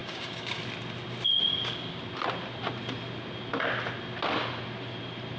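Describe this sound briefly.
Steady hum of kitchen ventilation, with about five knocks and clatters from a melon and utensils being handled on a steel counter.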